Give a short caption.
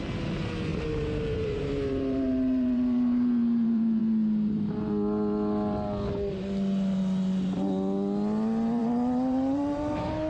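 Sport motorcycle engine at speed on a track lap.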